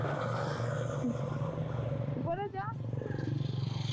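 A motor vehicle's engine running steadily, a constant low hum with road noise over it.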